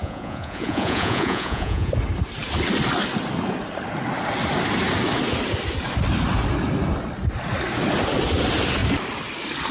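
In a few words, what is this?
sea waves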